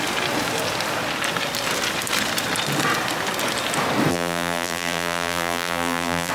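Hot oil in a deep fryer sizzling, with many small crackling pops, as battered seaweed rolls (gimmari) fry.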